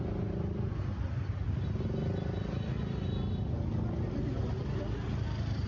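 Steady street traffic noise, mostly motorbikes and cars running past, with voices chattering in the background.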